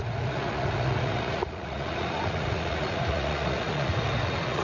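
An engine idling steadily, a low uneven hum, with one or two faint clicks early on.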